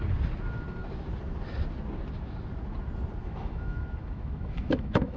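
Heavy truck diesel engine idling steadily, with a few short faint beeps and two sharp knocks about four and a half seconds in.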